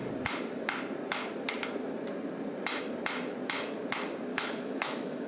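Hand hammer blows on a white-hot steel billet on an anvil, forge welding the fluxed stack of layers: two runs of steady strikes, about two and a half a second, with a pause of about a second between them.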